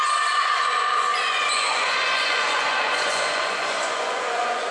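Sound of a girls' volleyball rally in an echoing sports hall: shouted voices, some held and overlapping, with ball and shoe sounds on the wooden floor.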